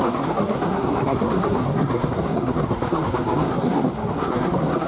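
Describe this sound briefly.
Steam-hauled train of coaches heard from an open carriage window, double-headed by GWR 7828 Odney Manor and GWR 9351: a loud, steady mix of the locomotives working ahead and the coach wheels running on the rails.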